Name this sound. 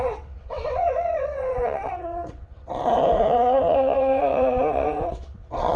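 dog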